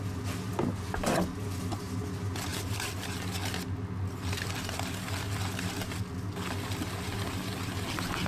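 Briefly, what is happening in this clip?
Batter being made in a large steel bowl: liquid poured onto the dry mix and stirred with a wire whisk, over a steady machine hum.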